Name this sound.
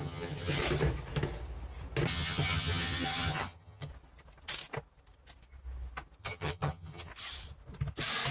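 electric screwdriver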